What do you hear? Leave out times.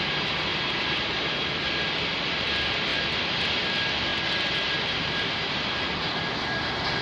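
Machinery in the engine room of a very large crude oil tanker running: steady, loud mechanical noise with a thin, high whine held constant through it.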